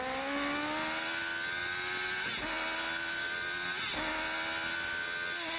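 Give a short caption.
Sport motorcycle engine at high revs. The pitch climbs.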